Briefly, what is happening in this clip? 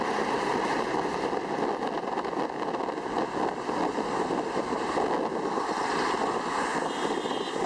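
Three-wheeled motorcycle running steadily along a city street, heard from the passenger seat: an even rush of engine, road and wind noise with surrounding traffic.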